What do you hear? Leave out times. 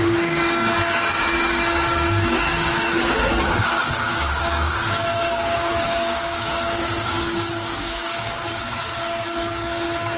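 Onefinity CNC router's spindle running steadily as a single-flute upcut spiral bit cuts 3/8-inch cast acrylic, a constant whine over cutting hiss.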